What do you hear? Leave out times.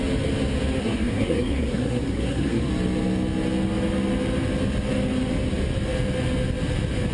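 Yamaha YZF-R1 sport bike's inline-four engine running hard at high road speed, its pitch wavering up and down over heavy wind rush.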